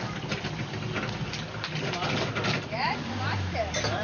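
Machete striking a coconut shell: a run of sharp, irregular knocks over a steady low hum.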